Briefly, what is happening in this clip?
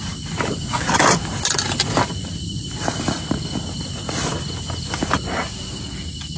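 Scattered short knocks and clicks.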